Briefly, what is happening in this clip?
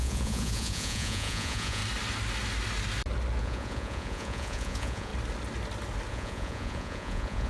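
Sliced pork going into hot oil in a wok and sizzling loudly.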